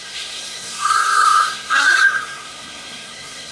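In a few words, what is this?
steam whistle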